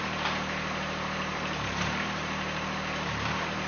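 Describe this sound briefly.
John Deere 1025R compact tractor's three-cylinder diesel running steadily.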